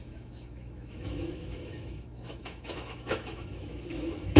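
Kitchen items being handled at a counter: rustling, a few sharp clicks and taps, then one loud sharp knock near the end.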